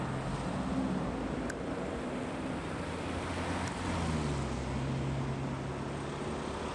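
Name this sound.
helicopter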